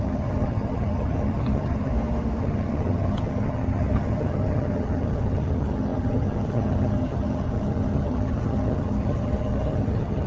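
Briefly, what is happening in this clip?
Steady mechanical hum of a running CNC lathe in a machine shop.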